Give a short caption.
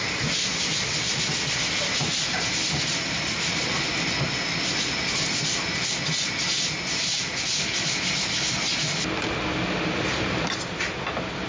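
Tap water running into a stainless steel sink as a fish is rinsed and rubbed by hand.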